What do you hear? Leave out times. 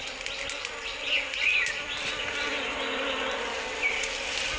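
Honeybees buzzing steadily in and around a wild nest in a hollow tree trunk, the colony stirred up as comb is pulled out by hand. A few small clicks come through the hum.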